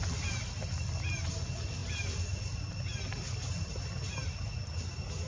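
Baby macaque giving short, high, rising-and-falling squeaks over and over, about one every second. Its repeated calls are aimed at its mother. A steady high hum runs underneath.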